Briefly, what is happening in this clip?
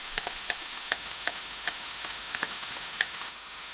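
Chopped carrot and onion, later joined by cabbage, green pepper and tuna, sizzling in olive oil in a frying pan. A wooden spatula stirs them, with scattered taps and scrapes against the pan.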